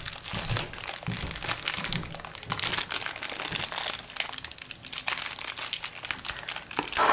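Plastic packaging crinkling and crackling as it is torn open and unwrapped by hand, in a dense irregular run of small crackles.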